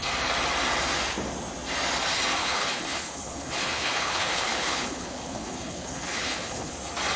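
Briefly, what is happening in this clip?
Handheld gas torch burning with a steady hiss, its flame played over polyethylene plastic.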